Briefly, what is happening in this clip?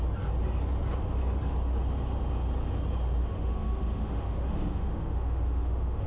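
Front-load garbage truck's diesel engine running as the truck drives slowly over a gravel driveway, heard from inside the cab: a steady low rumble with occasional light rattles.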